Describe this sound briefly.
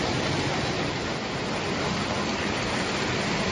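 Lionel O gauge electric toy trains running on a layout, giving a steady rumble of motors and wheels on track.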